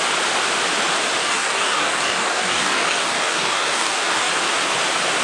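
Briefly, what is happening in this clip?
Waterfall cascading down a rock face.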